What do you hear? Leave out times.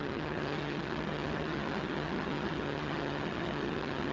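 Engine of the machine holding the truck bed on its boom, started just before and running steadily with an even low drone.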